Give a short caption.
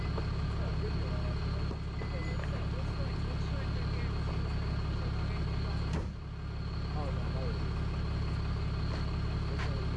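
Tow truck engine idling, a steady low hum throughout.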